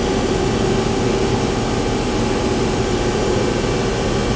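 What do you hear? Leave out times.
Nakamura-Tome WTS-150 CNC turning center running: a steady machine hum with several steady whining tones.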